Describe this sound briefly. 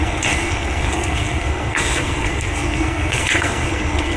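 Wooden spatula stirring chunks of mutton in onion masala in a pan: soft wet squishing with scattered light clicks of the spatula against the pan, over a low steady hum.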